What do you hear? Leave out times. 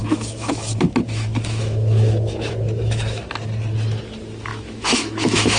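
Rock salt being scattered from a plastic bucket onto icy, snow-covered pavement.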